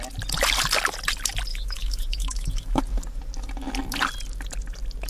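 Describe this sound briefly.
Hands squelching and sloshing through wet mud and shallow muddy water while groping for catfish, in irregular splashy bursts, over a steady low rumble.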